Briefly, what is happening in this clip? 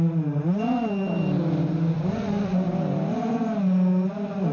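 FPV racing drone's Cobra 2206 2100KV brushless motors spinning 5-inch HQ props, heard from the onboard GoPro. Their whine rises and falls continuously in pitch as the throttle is worked through turns and dives.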